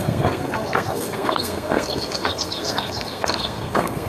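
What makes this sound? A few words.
footsteps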